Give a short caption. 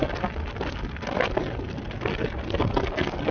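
Wind buffeting the microphone of a camera on a motorcycle moving at road speed, heard as irregular crackles and gusts over a constant low rumble.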